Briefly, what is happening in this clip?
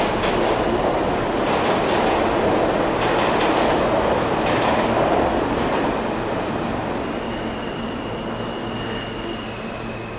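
New York City subway train running along the platform and pulling away.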